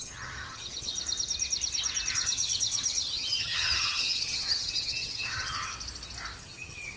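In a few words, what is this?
bird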